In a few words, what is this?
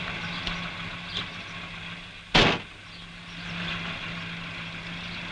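car engine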